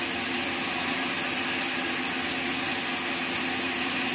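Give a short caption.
Horizontal band sawmill's blade cutting lengthwise through a neem log: a steady mechanical drone with a held pitch over the hiss of the cut, even in level with no pauses.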